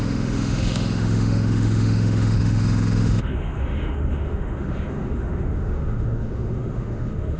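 Zero-turn riding mower's engine running steadily, cutting off abruptly about three seconds in. A lower, rough noise follows.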